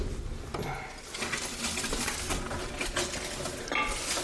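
A wooden door with glass panels pushed open with a thump at the start, then footsteps rustling and crackling through dry leaves and dead brambles, with one sharp snap about four seconds in.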